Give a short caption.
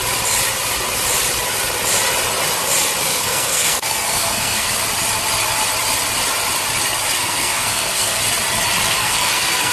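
Horizontal band sawmill running, its band blade cutting lengthwise through a large timber beam: a steady mechanical din.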